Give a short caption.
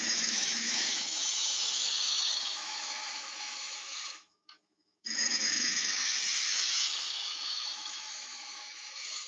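Roughing gouge cutting a spinning beech blank on a wood lathe: two long passes.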